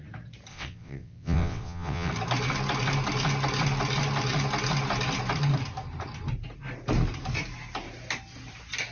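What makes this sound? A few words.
sewing machine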